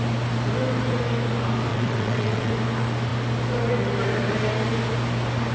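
Steady low machinery hum of the equipment around an indoor aquarium tank, unchanging throughout.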